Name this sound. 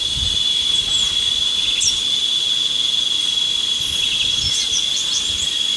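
insect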